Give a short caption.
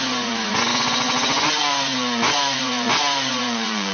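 Yamaha RX-King two-stroke single-cylinder engine running through a Creampie stainless steel racing exhaust, stationary. It is revved in a series of throttle blips, pitch rising and falling.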